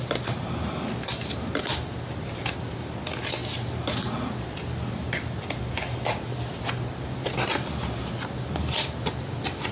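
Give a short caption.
New gilt-edged tarot cards being separated and laid down one at a time: a faint, irregular run of light card clicks and snaps.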